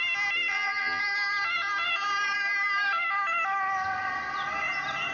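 Ambulance siren wailing on an emergency run, steady pitched tones that jump between notes a few times.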